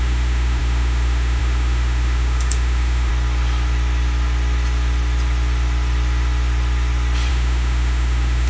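A few sharp computer mouse clicks: one right at the start, a quick pair about two and a half seconds in, and another pair near the end. They sit over a steady low hum.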